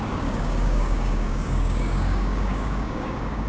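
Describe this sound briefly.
Street traffic: cars driving past on a city road.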